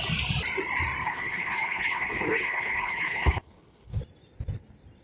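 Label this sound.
rain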